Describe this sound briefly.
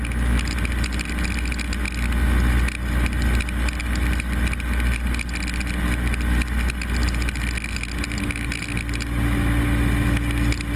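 Cessna 172 single-engine propeller plane heard from inside the cabin.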